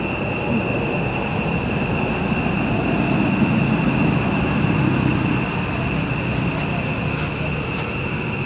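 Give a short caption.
Steady high-pitched drone of insects.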